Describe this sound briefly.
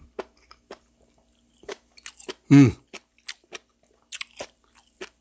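A person chewing steamed beef tripe close to the microphone: irregular wet mouth smacks and small clicks.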